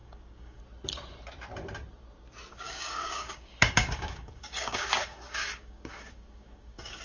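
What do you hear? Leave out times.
Metal spoon stirring thick split peas in a metal pot, scraping the bottom and sides in several strokes, with sharp clinks of the spoon against the pot.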